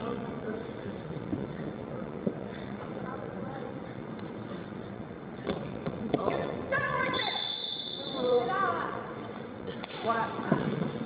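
Wrestlers' bodies thudding onto the gym mat in a takedown about halfway through, with a second thud later, amid shouting from spectators in an echoing gym.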